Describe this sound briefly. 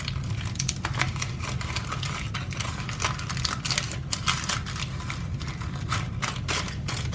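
Pleated origami paper rustling with many small, faint, irregular crackles as it is folded and pressed into shape by hand.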